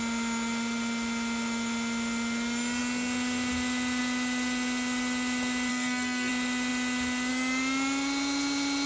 Sound effects > Objects / House appliances
TOOLPowr-Samsung Galaxy Smartphone, CU Fine Tool, Start, Run in Various Speeds, Low to High to Low, Shut Off Nicholas Judy TDC
A fine tool start, run in various speeds low to high to low and shut off.